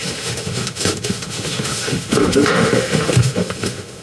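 Small clicks, scrapes and knocks of a gloved hand pulling spade connectors off a fan-oven heating element's terminals: a click about a second in, a few in quick succession around halfway, and another shortly after.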